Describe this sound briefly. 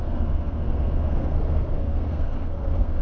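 Harley-Davidson Street Glide's V-twin engine running steadily while riding at road speed, mixed with heavy wind buffeting on the microphone.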